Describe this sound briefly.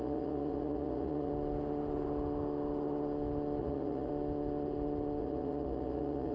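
BMW S1000R's inline four-cylinder engine at a steady motorway cruise, holding one constant pitch under wind and road noise.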